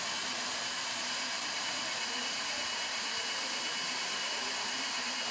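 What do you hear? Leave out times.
Bosch 850 W spade-handle drill running without a break, its bit boring through a metal plate: a steady, loud motor whine.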